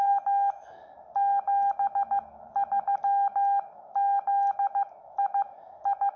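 Morse code sidetone from a Xiegu X6100 transceiver, keyed through a Bencher BY-1 iambic paddle: a steady beep chopped into groups of dits and dahs spelling 73 over and over, with light clicks from the paddle contacts. The radio is not transmitting; the tone is only the practice sidetone.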